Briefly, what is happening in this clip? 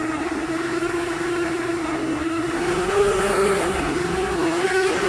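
The four SunnySky X2204S 2300KV brushless motors and Gemfan 6045 props of a ZMR250 FPV racing quadcopter whining in fast, low flight, with wind hiss, as picked up by its onboard camera.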